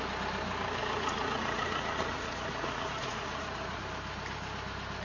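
Tractor engine running steadily as it pulls a trailer loaded with logs, getting a little louder about half a second in, then settling.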